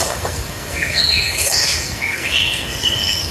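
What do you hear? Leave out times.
Wild songbirds chirping and calling, many short notes scattered throughout.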